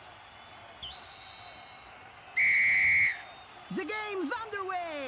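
Referee's whistle blown in one loud, steady blast lasting under a second, about two and a half seconds in, signalling the kickoff. A fainter short tone comes before it, and voices chatter after it.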